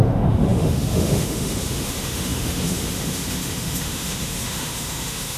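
Thunder rumbling low and slowly dying away, over a steady hiss of rain.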